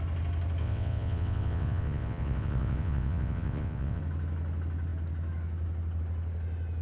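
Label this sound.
engine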